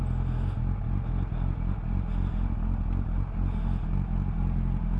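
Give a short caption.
Suzuki Bandit 600's inline-four engine running at a steady speed while the motorcycle is ridden, with a constant rush of wind and road noise.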